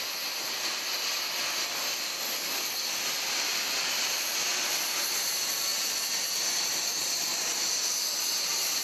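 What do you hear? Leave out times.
Oxy-fuel cutting torch cutting 10 mm steel plate.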